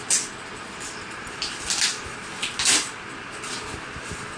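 Paper and packaging rustling and crinkling in short, irregular bursts as items are handled out of a shipping box, with one louder crinkle about three seconds in.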